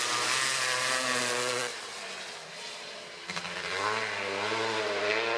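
1990 Kawasaki KX500's single-cylinder two-stroke engine running hard under throttle. It drops in loudness about one and a half seconds in, then comes back louder from about three and a half seconds in, its pitch wavering up and down.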